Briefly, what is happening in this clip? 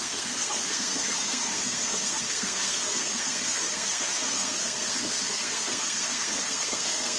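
Water running steadily over rocks in a shallow stream, a continuous rushing burble.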